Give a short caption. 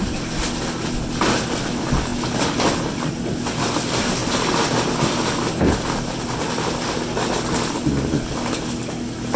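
Kitchen sounds of people moving about and handling things: a low steady hum under scattered knocks and clatter.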